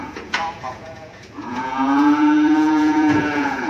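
Cattle mooing: the end of one moo at the start, then one long steady moo of about two seconds beginning about one and a half seconds in. A sharp knock sounds about half a second in.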